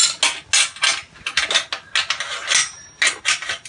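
Spanner tightening the bolts and nuts that join the press's galvanized steel stands: a run of short metallic clicks and clinks, about three a second, as the nut is turned down until it is quite tight.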